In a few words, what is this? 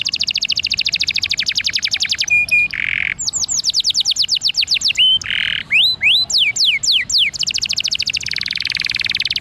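canary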